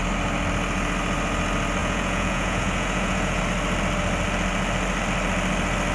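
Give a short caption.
Tractor's diesel engine running steadily while powering a rear-mounted piling auger.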